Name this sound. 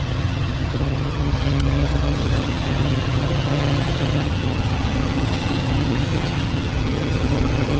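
truck engine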